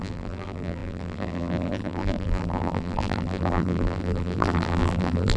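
Indistinct murmured talk and low voices away from the microphone, with a few scattered clicks, growing slightly louder.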